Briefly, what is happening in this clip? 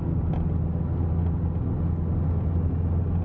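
Steady low drone of a car's engine and tyres on the road, heard from inside the cabin while cruising along a highway.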